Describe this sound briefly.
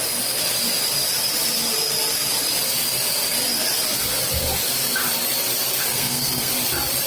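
Parrot AR.Drone 2.0 quadcopter's four electric motors and propellers whirring steadily as it hovers and shifts position, with a high whine that wavers slightly in pitch.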